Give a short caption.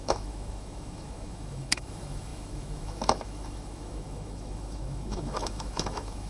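Scattered plastic clicks and knocks from hands handling a small car-diagnostic interface and its TAG coil cable.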